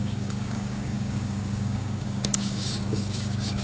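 A marker writing on a whiteboard: a few faint, short strokes, the clearest about two and a half seconds in, over a steady low hum.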